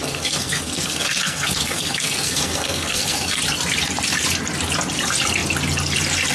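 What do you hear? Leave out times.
Kitchen tap running onto hands and anchovies held over a metal bowl, with uneven splashing as the fish are rinsed under the stream.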